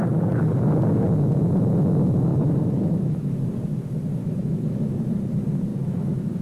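Avro Vulcan delta-wing bomber's four Bristol Olympus jet engines: a low, steady jet roar as it passes overhead, easing a little after about three seconds as it draws away.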